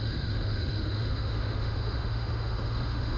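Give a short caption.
Small motorcycle engine running under way through an exhaust packed with steel wool as a makeshift muffler. Its pitch rises and falls several times with the throttle.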